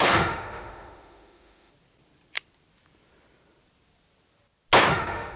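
Two shots from an 8-inch Pietta-made Colt black-powder revolver loaded with 30 grains of Pyrodex P behind a .44 lead ball, about four and a half seconds apart, each report dying away over about a second. There is a single short click between the shots.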